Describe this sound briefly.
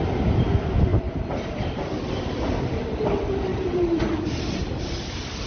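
Kawasaki R62 subway train coming through the tunnel and pulling into the station. Its rumble grows louder as it nears.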